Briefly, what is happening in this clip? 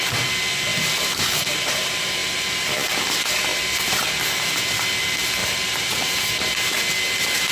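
Yellow padded bubble mailer crinkling and rustling in the hands as it is handled and turned over, in scattered short crackles over a steady background hiss.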